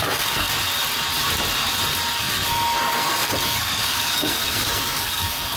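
JASHEN V16 cordless stick vacuum running on its turbo setting: a steady rushing hiss with a thin, high motor whine, and a few light knocks.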